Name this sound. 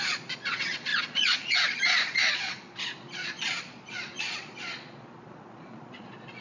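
macaw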